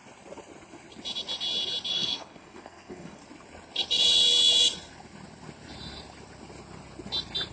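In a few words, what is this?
vehicle horn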